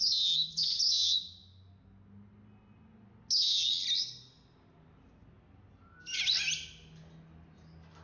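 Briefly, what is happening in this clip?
Senegal parrots calling.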